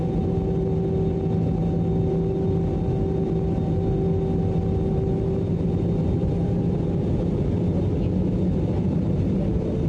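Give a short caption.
Jet airliner in cruise heard from inside the passenger cabin: a loud, steady engine drone and rush of air with a few constant hums.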